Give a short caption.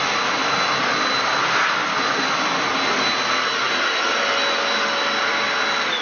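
Mondial Cyclo 2-in-1 stick vacuum running without its crevice nozzle, sucking along a floor corner.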